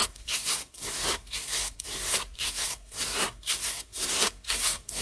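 A cosmetic bag's zip pulled back and forth repeatedly, a faint run of short rasping strokes about two a second. The zip is being tested for snagging, and it runs smoothly without catching.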